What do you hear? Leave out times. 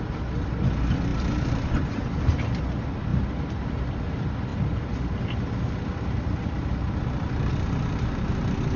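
Semi-truck diesel engine running, heard from inside the cab as the rig rolls along.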